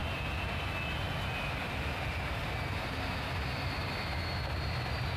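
Boeing 757 jet engines running at taxi power: a steady rumble and hiss with faint high-pitched whining tones.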